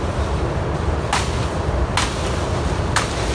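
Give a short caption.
Dry bamboo snapping and cracking in about nine sharp, irregular cracks, over a steady hiss.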